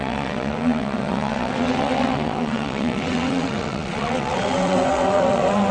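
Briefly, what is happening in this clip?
Rally car engine revving hard through a tight circuit, its pitch rising and falling with throttle and gear changes.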